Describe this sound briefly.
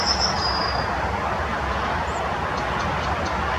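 Steady rushing outdoor background noise that starts after a brief dropout.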